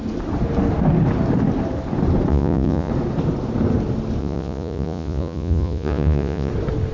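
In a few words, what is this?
thunderstorm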